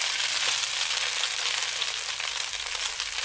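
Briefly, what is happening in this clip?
Fresh flat rice noodles frying in oil in a smoking-hot wok, a steady sizzle full of small crackling pops, left undisturbed so that parts of the noodles char.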